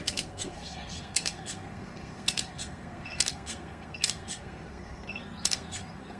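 A failed 2200 mAh lithium polymer cell burning itself out after overloading: sharp crackling pops from the burning cell, coming irregularly in small clusters of two or three about once a second as the flames die down.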